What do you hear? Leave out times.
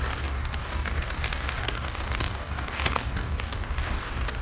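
Rain falling on an umbrella held just over the microphone: a dense, irregular patter of drop ticks, over a steady low rumble.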